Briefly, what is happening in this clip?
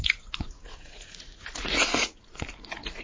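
Close-miked ASMR eating sounds: bites into and chewing of an Earl Grey cream-filled doughnut, with a few louder moments among the steady chewing.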